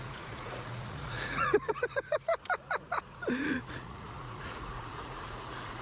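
Creek water rushing steadily over a logjam. About one and a half seconds in, a short burst of laughter: about ten quick pulses in a second and a half, then one longer note.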